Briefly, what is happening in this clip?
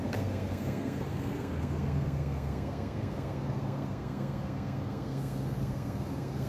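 An engine running steadily, giving a low, even hum.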